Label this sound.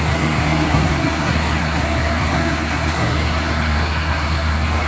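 road roller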